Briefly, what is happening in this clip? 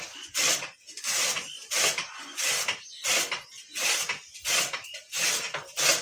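Hand-cranked chaff cutter chopping green grass and berseem for buffalo fodder.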